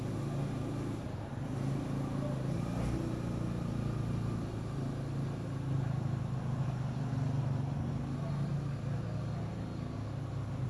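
A motor vehicle's engine running steadily, a low hum that holds through the whole stretch.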